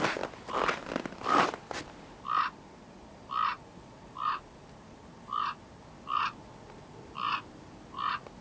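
Footsteps in cold, dry snow: a few crunching steps, then slow steps about one a second, each one giving a short squeak.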